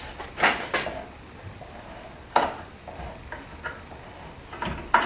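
Scattered sharp wooden knocks and clicks as boards, clamp pads and clamps are handled and tapped against a glued-up wooden box, with a quick cluster of knocks about four and a half seconds in.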